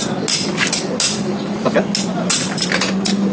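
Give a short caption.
Irregular sharp metallic clinks and ticks of a socket wrench and extension bar turning on a car's wheel nuts as the nuts are run on by hand.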